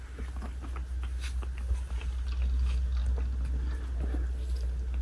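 Newborn sand cat kittens suckling at their mother: a quick, irregular run of small wet sucking and smacking clicks, like a baby sucking from a bottle, over a steady low hum.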